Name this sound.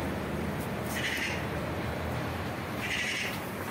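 animal call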